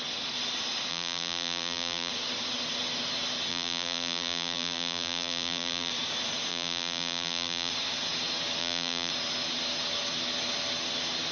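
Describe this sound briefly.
Electric motor of a LongDe D7-1200 tile cutter running at a steady speed, its diamond blade spinning, with a constant hiss.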